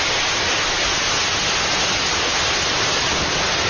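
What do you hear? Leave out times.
Falcon 9 first stage's nine Merlin engines at liftoff: a steady rush of rocket noise that grows a little louder.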